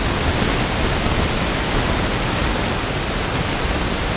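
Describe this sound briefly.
Steady, even hiss with no rhythm, breaks or distinct events.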